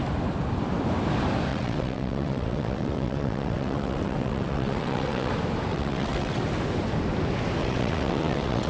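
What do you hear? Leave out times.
Sea waves washing ashore, with wind rumbling on the microphone.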